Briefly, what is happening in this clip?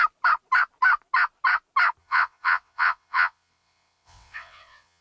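Turkey calling.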